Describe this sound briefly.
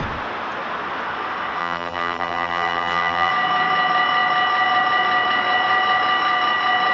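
Dutch level-crossing warning bells ringing steadily while the red lights flash and the barriers come down, warning of an approaching train.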